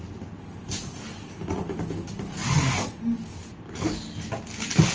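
Shiny gold foil gift wrap crinkling and rustling in several bursts as hands rub and pull at it to unwrap a large box.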